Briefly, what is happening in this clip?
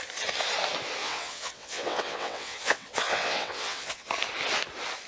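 Wet coarse salt being stirred and scraped in a plastic basin with a wooden spatula and gloved hand: a gritty crunching that comes in strokes.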